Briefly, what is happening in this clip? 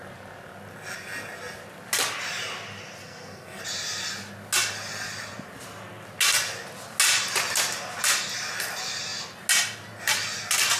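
Lightsaber blades clacking against each other in sparring.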